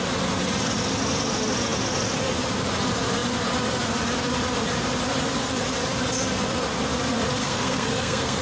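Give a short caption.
Honey bees buzzing in a steady hum as they crowd and fly around the hive entrance.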